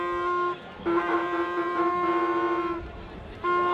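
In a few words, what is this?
horn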